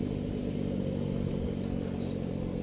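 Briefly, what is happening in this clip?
An engine running at a steady low hum.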